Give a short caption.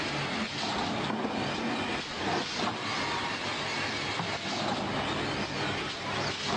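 Automatic screen-printing machine for plastic buckets running: a steady mechanical clatter of many irregular small clicks and knocks.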